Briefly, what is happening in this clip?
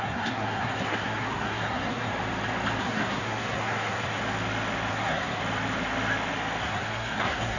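Komatsu PC20 mini excavators at work: steady diesel engine running, with scattered knocks and scrapes as the bucket digs into rubble-strewn soil.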